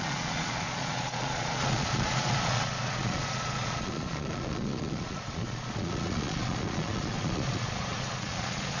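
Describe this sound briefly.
Grillo Climber 9.22 ride-on mower's 22 hp engine running steadily under load as its deck cuts through tall dry grass, a constant low drone.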